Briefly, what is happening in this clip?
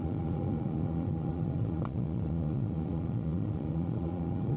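Boeing 777-200's General Electric GE90 turbofan engines heard from inside the cabin beside the wing while climbing after takeoff: a loud steady rumble with a few steady whining tones on top.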